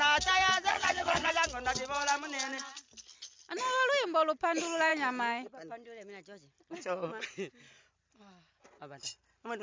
Regina Munkuli, community based facilitator of Zubo Trust made this recordings with her friends.
the recordings are from the radio project "Women documenting women stories" with Zubo Trust.
Zubo Trust is a women’s organization in Binga Zimbabwe bringing women together for self-empowerment.
23 July, 11:40